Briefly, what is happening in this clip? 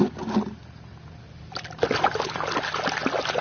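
A toy school bus being swished and scrubbed by hand in a basin of muddy water.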